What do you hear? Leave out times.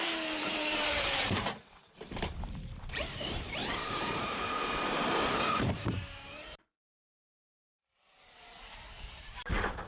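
Traxxas XRT 8S electric RC truck driving hard.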